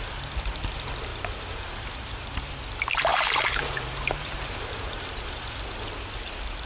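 Stream water sloshing and gurgling for about a second, a little past two and a half seconds in, as the camera breaks up through the surface. Otherwise only a faint low rumble with a few small clicks.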